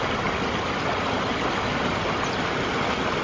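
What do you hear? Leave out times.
Small shallow stream rushing steadily over stones and through grass.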